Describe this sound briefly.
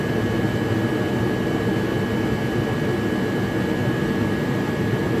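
A steady machine drone with a thin, constant high whine above it, unchanging throughout.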